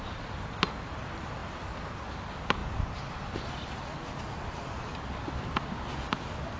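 Tennis ball bounced on a hard court ahead of a serve: single sharp pops about half a second in and around two and a half and three and a half seconds in, then three more about half a second apart near the end, over a steady outdoor background hiss.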